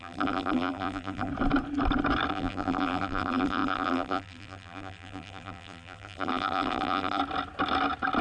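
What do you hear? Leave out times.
Steady underwater mechanical hum heard through the housing of a camera on a deep baited line.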